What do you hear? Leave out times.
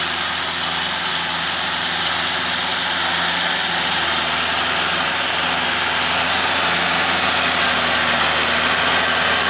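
Kubota L5018 tractor's diesel engine running steadily as it pulls a rotary tiller.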